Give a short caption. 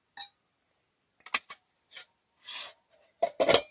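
Small objects being handled and set down by hand: a string of separate light clicks and clinks.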